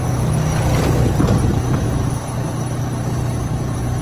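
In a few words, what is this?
ATV engine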